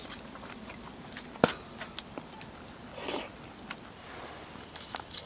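Close eating sounds of a grilled oyster: chewing with scattered sharp clicks and crackles, one much louder snap about a second in, and a short breath around two and a half seconds in.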